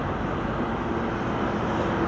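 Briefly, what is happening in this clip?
Steady road traffic noise: a continuous rushing rumble of passing vehicles, with a faint hum in it.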